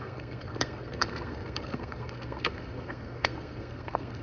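Beef stew simmering and bubbling in an enamelled pot while a metal ladle stirs it, clinking sharply against the pot about six times, over a steady low hum.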